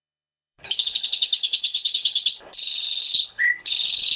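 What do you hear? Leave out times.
Small songbird singing.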